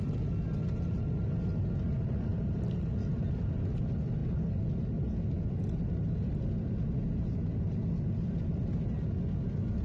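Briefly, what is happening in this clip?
Airbus jet airliner in flight, heard from a window seat inside the cabin: a loud, steady rumble of engines and rushing air.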